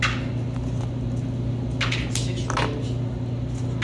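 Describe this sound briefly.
Felt-tip marker drawing on a cardboard toilet-paper roll, with small handling noises: a handful of short scratchy strokes and taps.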